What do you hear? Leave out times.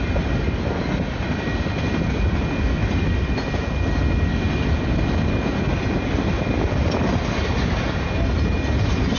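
Freight train cars rolling steadily through a road grade crossing, steel wheels clacking over the rail joints under a continuous low rumble. The crossing signal bell rings steadily over it.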